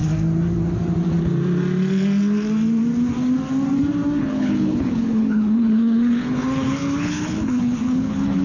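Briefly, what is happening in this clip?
GT3 race car engines at racing speed, the pitch climbing and dropping over and over as the cars change gear, brake and accelerate through a corner.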